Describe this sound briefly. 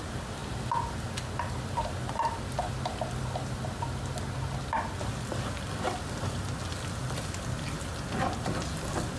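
Food frying in hot oil in a pan: a steady crackling sizzle.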